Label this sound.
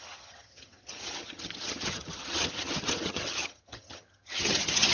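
paper rustling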